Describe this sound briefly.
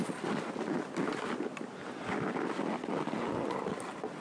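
Footsteps crunching in deep snow, a run of irregular crunches and crackles.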